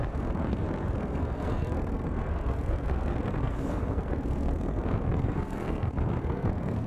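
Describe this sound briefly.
Wind buffeting the microphone of a phone on a moving motorcycle: a loud, steady, low rush, with the motorcycle's running noise mixed in.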